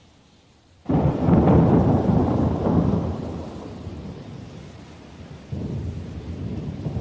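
Thunder: a sudden loud clap a little over half a second in that rumbles away over a few seconds, then a second rumble about five and a half seconds in, over a steady hiss of rain.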